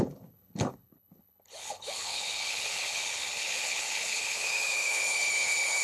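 A couple of short handling knocks, then a Mastercraft cordless drill run freely with no load for about four and a half seconds, a steady motor whine that drops slightly in pitch near the end before cutting off. The drill is running on a battery that had once been dead, and it works.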